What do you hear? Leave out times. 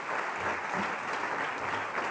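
Steady, continuous applause from a concert audience, with the choir on stage clapping along.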